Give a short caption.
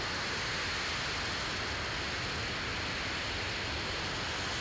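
RS-25 liquid-hydrogen/liquid-oxygen rocket engine firing at a steady thrust: a constant, heavy rushing noise that does not change in pitch or break off.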